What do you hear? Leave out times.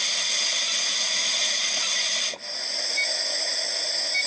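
A long, steady breath blown through the blow tube of an Intoxalock ignition interlock breathalyzer, giving a sample for a breath-alcohol test.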